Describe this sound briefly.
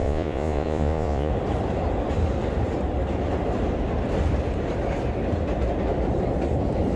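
Vintage New York City subway train (R33/R36 cars) running through the tunnel: a loud, steady low rumble of wheels on rail.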